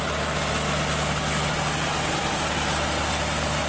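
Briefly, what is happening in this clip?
Volvo Penta diesel generator set running steadily.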